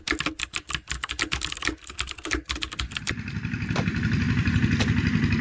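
Rapid, irregular keyboard-typing clicks for about three seconds, then stopping suddenly. A steady low rumble takes over and slowly grows louder.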